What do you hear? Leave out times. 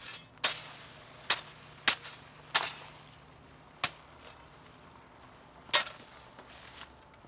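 A hand tool striking and chopping into the concrete and fill around a gate post being set: about eight sharp, irregular knocks.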